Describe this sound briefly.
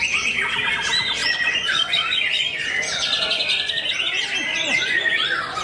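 White-rumped shamas singing in a songbird contest: a dense, unbroken stream of rapid, varied whistles, trills and harsh chattering notes, with songs overlapping.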